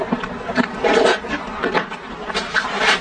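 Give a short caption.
Close-miked eating: a person chewing and slurping soft rice noodle rolls in chili sauce, with many short, irregular wet mouth sounds throughout.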